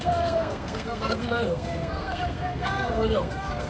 Soundscapes > Urban
Feria Avenida Argentina Valparaiso
Soundscape. We can hear street vendors and people chatting in a market. Some truck engine sounds on the back. Recorden in Feria Avenida Argentina, Valparaiso, Chile.
field, south, market, Chile, Valparaiso, recording, america